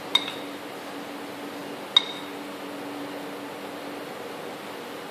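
A metal spoon clinks twice against a ceramic bowl, a short ringing tap each time, about two seconds apart, over a steady low hum.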